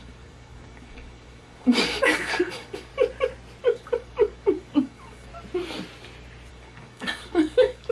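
Laughter: after a couple of seconds of quiet, a loud burst of laughing gives way to a run of short 'ha' bursts, each falling in pitch, about three a second. Another round comes near the end.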